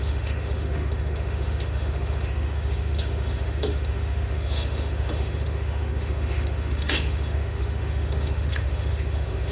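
Wet squishing of rice and curry being mixed and eaten by hand off steel plates, with soft scattered ticks and one sharper click about six and a half seconds in, over a steady low hum.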